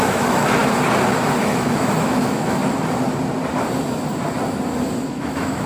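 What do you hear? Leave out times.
Running noise inside a Toei Oedo Line 12-000 series linear-motor subway car travelling through a tunnel: a steady roar of wheels on rail.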